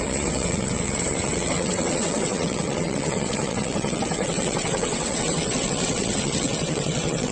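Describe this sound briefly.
CH-47 Chinook tandem-rotor helicopter flying low and close, its rotors beating in a fast, steady chop.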